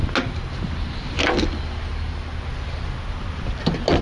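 Jeep Wrangler hood being unlatched and raised: a sharp click just after the start, another about one and a half seconds in, and two close together near the end, over a steady low outdoor rumble.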